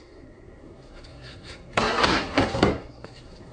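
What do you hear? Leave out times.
Transmission clutch parts handled on a workbench.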